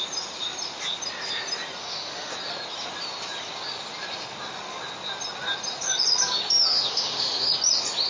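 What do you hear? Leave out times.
Several songbirds singing.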